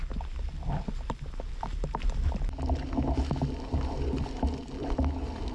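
Wind buffeting the microphone with a constant low rumble, over irregular footsteps and knocks on a rocky trail. A steady low drone joins about halfway through.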